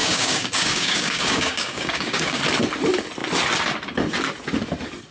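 Wrapping paper being ripped and crumpled off a gift box: a dense crackle and rustle, loudest at first and thinning out over the last couple of seconds, with one sharp snap about four seconds in.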